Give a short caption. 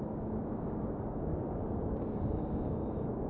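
Distant Boeing 737-200 on its takeoff roll, its Pratt & Whitney JT8D turbofans at takeoff thrust giving a steady low rumble with a constant low hum through it.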